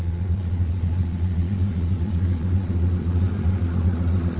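Steady low rumble of a freight train's diesel locomotives, an ES44C4 and an SD40-2, running at the head of the train.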